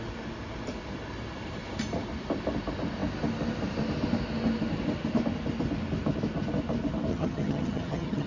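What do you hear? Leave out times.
Class 390 Pendolino electric train running past along the platform.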